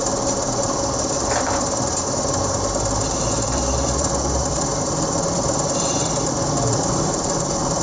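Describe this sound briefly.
Metal lathe running steadily with a motorcycle wheel hub spinning in its chuck while a boring tool machines the aluminium-welded bearing seat back to size, the hub's worn, oversized bearing bore having been built up with weld.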